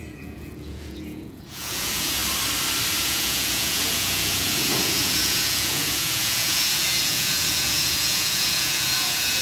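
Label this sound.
hiss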